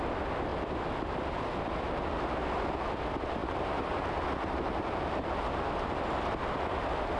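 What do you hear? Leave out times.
Steady road noise from a car driving: a continuous rumble of tyres and wind, even and unchanging throughout.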